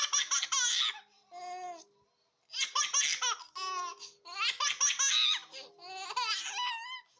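A baby laughing hard in about six high-pitched fits, each a quick run of breathy ha-ha pulses, with short pauses for breath between them.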